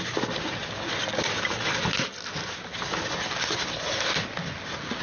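Hands rummaging through foam packing peanuts in a cardboard shipping box: a continuous rustling crinkle with several sharp clicks spread through it.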